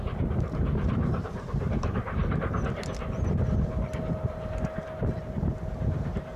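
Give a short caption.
Steam locomotive working a passenger train, heard from a distance, with wind gusting on the microphone.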